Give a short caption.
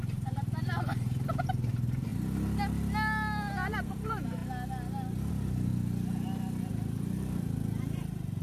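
Motor vehicle's engine running steadily, heard from inside the vehicle as it travels, with voices calling out briefly a few times.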